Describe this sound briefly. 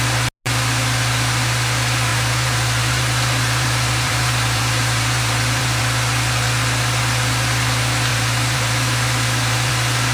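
Steady low hum under a constant even hiss, with no other sound.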